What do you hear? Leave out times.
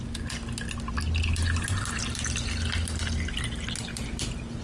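Chayote juice being poured from a pitcher into glasses packed with ice, the liquid splashing and trickling over the cubes with small clicks of ice.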